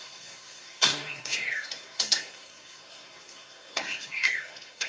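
Anarse deep-frying in ghee in a kadhai, the ghee sizzling steadily, while a perforated metal skimmer clinks and scrapes against the pan as hot ghee is spooned over their tops. The loudest clinks come about half a second in and again about three and a half seconds in. The ghee poured over the top is what raises the lacy 'jali' on the anarse.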